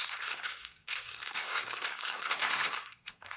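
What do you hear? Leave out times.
Handling noise: irregular crinkling and scraping as hands move plastic toy train coaches about on plastic track, with fingers rubbing close to the phone's microphone.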